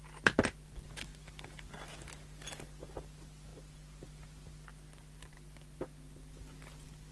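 Handling knocks and clicks from a mobile CB radio's case as it is set down on a cutting mat after reassembly: a sharp knock about half a second in, lighter clicks over the next few seconds, then two single ticks. A steady low hum sits underneath.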